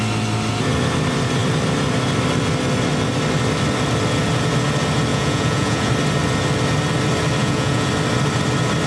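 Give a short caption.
Steady mechanical hum of a machine or engine running, holding several fixed tones.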